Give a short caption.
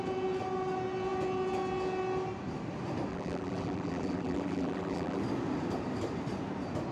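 Vande Bharat Express electric train running past along a platform, its coaches rolling by with a steady rumble.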